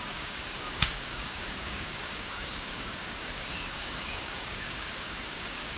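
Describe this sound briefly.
Chopping strokes of a blade biting into wood while bush and small trees are cut back. A few scattered sharp chops come first.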